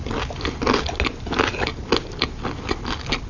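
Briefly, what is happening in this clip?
Close-miked eating: crunchy bites into pizza slices and steady chewing.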